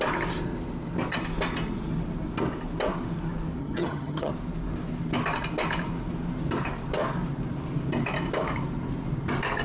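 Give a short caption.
Alpine coaster sled being hauled up the lift section on its steel rails: a steady low mechanical hum with irregular clacks and rattles from the sled and track.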